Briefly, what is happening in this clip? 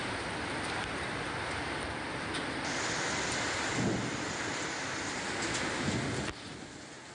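Heavy rain falling steadily, a dense even hiss.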